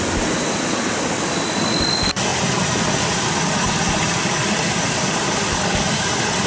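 Steady rushing hiss of a hill stream running over rocks. Just before an abrupt cut about two seconds in, a thin high whine is heard.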